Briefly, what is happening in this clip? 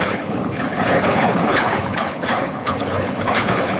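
Kobelco SK200 hydraulic excavator working: its diesel engine runs steadily while the steel bucket scrapes and digs through gravel and rock, with frequent clanks and rattles of stones.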